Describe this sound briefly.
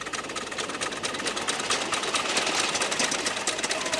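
Miniature live-steam locomotives running on a ridable track.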